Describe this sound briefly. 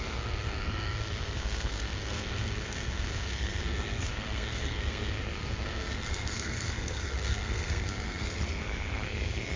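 Cordless T-blade hair trimmer running steadily as it is drawn over a man's cheek and jaw, cutting his beard.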